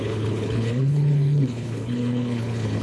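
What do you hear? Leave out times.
Lamborghini Aventador SV's V12 engine running at low revs.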